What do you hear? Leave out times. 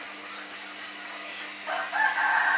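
Steady background hiss with a low hum.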